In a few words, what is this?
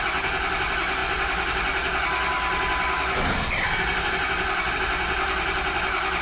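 diesel engine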